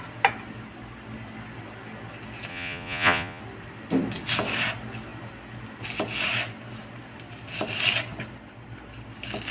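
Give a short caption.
Chef's knife cutting an onion on a wooden cutting board.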